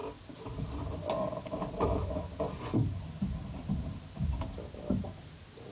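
Pencil drawing on paper on a desk: irregular scratching and rubbing strokes with a few knocks against the desk, the sharpest about three seconds in.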